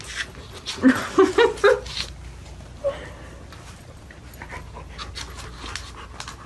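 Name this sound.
dog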